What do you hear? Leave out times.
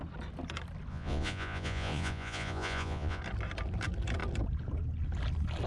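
Steady low rumble.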